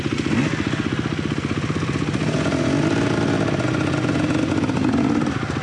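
Dirt bike engine running at low revs while being ridden along a trail; the revs lift a little about halfway through and ease again near the end.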